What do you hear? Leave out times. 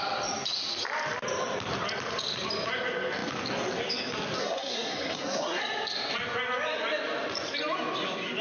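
A basketball dribbled on a gym floor, the bounces echoing in a large hall over a steady background of voices.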